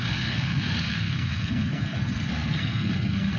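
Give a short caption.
Street traffic: a steady low engine rumble from cars and motorcycles idling and creeping along.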